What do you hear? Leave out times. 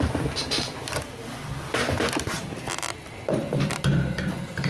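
Irregular metallic clinks and rattles from a wire gerbil cage, its mesh ramps and bars knocked about in short scattered bursts.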